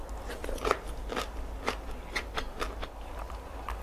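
Biting and chewing a raw long green bean: a run of crisp, irregular crunches, two or three a second.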